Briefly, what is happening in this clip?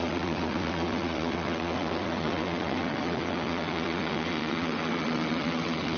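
An engine running steadily at constant speed, a low, even hum with no change in pitch or level.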